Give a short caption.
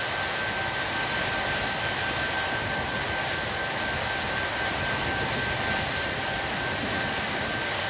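Rolls-Royce Spey turbofan engines of a Hawker Siddeley Nimrod running steadily on a static ground run.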